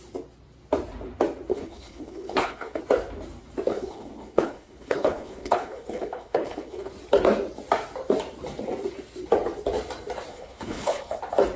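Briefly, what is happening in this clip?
Drink cups being rapidly set down, knocked and shuffled on a countertop.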